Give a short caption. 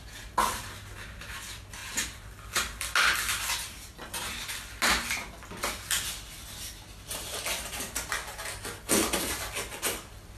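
Irregular clicks, snips and rustles of hand pruning work on a wild olive bonsai: a tool cutting and the branches and leaves being handled.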